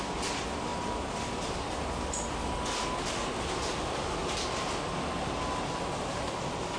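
Tram running along the track, heard on board: a steady rumble of wheels and motors with a thin, steady whine, and a few scattered clicks as the wheels cross rail joints.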